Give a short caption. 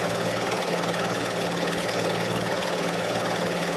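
Steady mechanical hum made of several fixed tones.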